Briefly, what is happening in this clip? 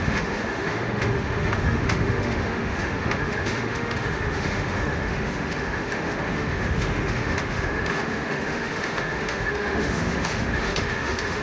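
Fishing boat's engine running steadily under way, with a constant noise of water and wind and a few faint clicks.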